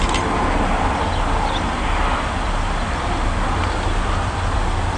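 HŽ class 2044 diesel locomotive's engine running with a steady low rumble as the locomotive approaches slowly with passenger coaches.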